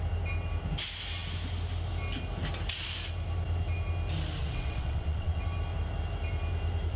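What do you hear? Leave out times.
Two EMD diesel locomotives, an SD40-2 leading an SD70MAC, passing close by under load with a steady, loud two-stroke V16 engine rumble.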